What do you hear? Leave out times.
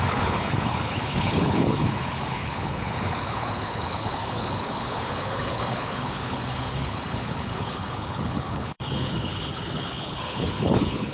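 Steady street traffic noise, with an Alexandria Raml tram rolling away along the track.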